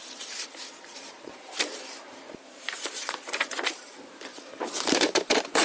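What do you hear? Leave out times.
Paper being handled: sheets of colour paper and notebook pages rustling and scraping, with irregular sharp clicks and taps.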